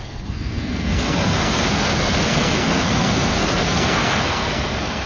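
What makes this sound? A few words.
bullet train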